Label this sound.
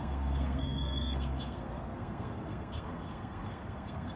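hawk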